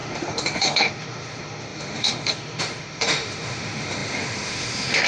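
Small coloured decorative stones clinking against the glass bottom of an empty fish bowl as they are set in place by hand, a few separate sharp clinks, then a quicker run of clinks and rattling near the end.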